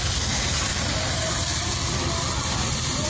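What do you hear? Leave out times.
Food sizzling on a hibachi griddle as flames flare up, a steady hissing rush.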